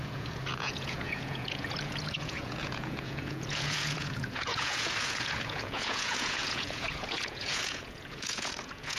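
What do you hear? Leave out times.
Scoop load of sand and gravel being sifted in water.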